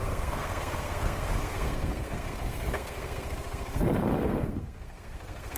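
KTM 250 Adventure's single-cylinder engine running at low speed while riding over rough dirt ground, with a louder surge about four seconds in.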